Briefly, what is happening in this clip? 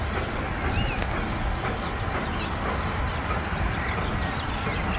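A steady low rumble of outdoor background noise, with faint, scattered bird chirps over it.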